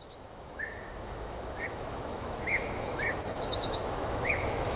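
Birds chirping outdoors: several short chirps and a high, falling trill heard twice, over a steady background hiss that fades in.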